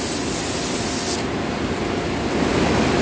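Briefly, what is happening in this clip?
Hose-fed paint spray gun spraying finish onto a wooden table.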